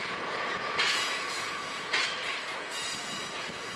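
Train running past on the track, wheels on the rails with a faint high squeal, and sudden louder clacks about a second in and again about two seconds in.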